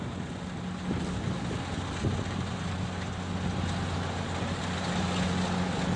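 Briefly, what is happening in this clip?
Kubota DC60 combine harvester's diesel engine running under load while the machine cuts and threshes lodged rice: a steady low drone over a broad, even mechanical noise.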